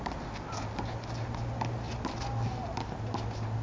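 Rubber handball being slapped by bare hands and striking the concrete wall and asphalt court during a rally: about five sharp smacks spaced irregularly, over a steady low hum.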